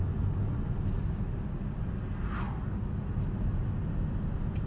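Steady engine and road rumble inside a small truck's cab while driving at speed. About two and a half seconds in, a short squeak falls in pitch.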